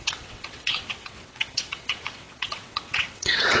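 Computer keyboard being typed on, a quick, irregular run of keystroke clicks as a short phrase is entered.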